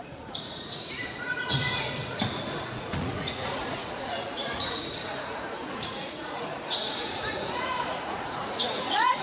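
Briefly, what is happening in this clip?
Basketball game in an echoing gym: the ball bouncing on the hardwood, sneakers squeaking, and players and spectators calling out.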